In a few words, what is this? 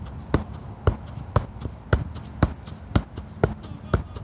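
soccer ball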